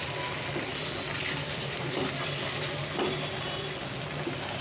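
Silicone spatula scraping and stirring a crumbly chhena and khoya mixture in a nonstick pan over heat, about four strokes in the first half, over a faint steady sizzle. The soft mixture is being stirred to dry it out.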